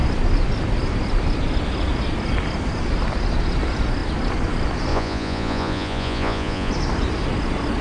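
Outdoor ambience of a steady low noise, with an insect chirping in a fast, even, high-pitched pulse throughout and a few faint short sounds above it.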